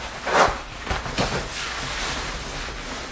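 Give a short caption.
Bathroom foley: fixtures being handled, a run of knocks, clicks and bangs.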